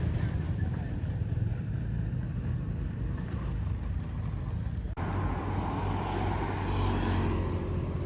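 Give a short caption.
Motor vehicle traffic: engines running with a steady low hum and rushing road noise, swelling louder several times as vehicles pass.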